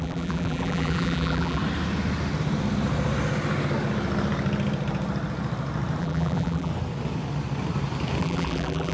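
Harley-Davidson V-twin touring motorcycles and a trike passing one after another at low speed, their engines running with a steady low sound.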